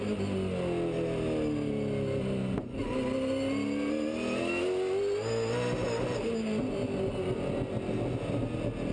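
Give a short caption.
Holden Commodore V8 Supercar's 5.0-litre V8 at racing speed, heard from inside the cockpit, with its revs falling under braking and climbing again several times as the car is driven hard through the corners of a lap.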